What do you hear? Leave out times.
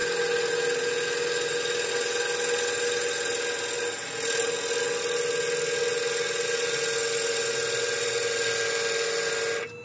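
Wood lathe spinning an ash bowl blank while a bowl gouge cuts the wood, a steady shearing hiss over the lathe's hum.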